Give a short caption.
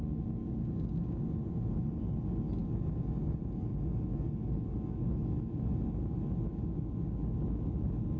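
Cabin noise of a Boeing 737-800 taxiing, heard from a window seat over the wing. Its CFM56-7B turbofans run steadily at taxi power: a dense low rumble with a faint steady whine.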